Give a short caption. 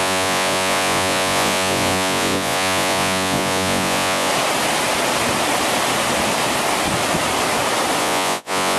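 Mountain river rapids: fast water rushing over rocks in a steady, loud wash of noise.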